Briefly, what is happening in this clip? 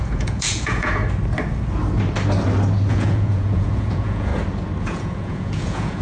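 Luggage being handled: a few sharp clicks and knocks.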